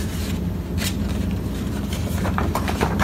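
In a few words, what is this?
book pages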